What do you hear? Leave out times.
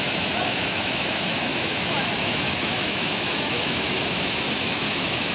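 Water pouring over a masonry weir's spillway.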